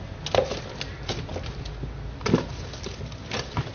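Scattered sharp clicks and knocks, the two loudest about half a second and two and a half seconds in, over a steady low hum.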